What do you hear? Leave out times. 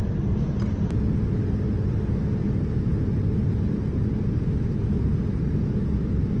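Jet airliner cabin noise in flight: a steady low rumble of engines and airflow.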